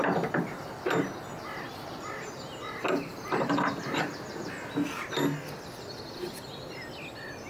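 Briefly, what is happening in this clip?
Bench vise with plywood jaw pads being worked on a small loudspeaker driver, squeezing its loose riveted frame back together. It makes a series of irregular sharp clicks and knocks, some in quick clusters, with quiet room noise in between.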